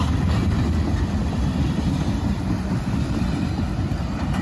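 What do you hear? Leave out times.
Loaded ethanol tank cars of a freight train rolling past: a steady low rumble of steel wheels on the rails with some clickety-clack.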